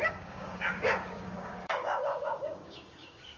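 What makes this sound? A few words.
dog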